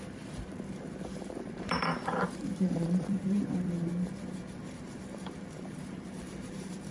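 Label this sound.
dishes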